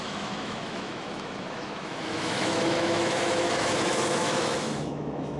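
City street traffic noise, with a passing motor vehicle swelling louder in the middle and then cutting off abruptly about four and a half seconds in.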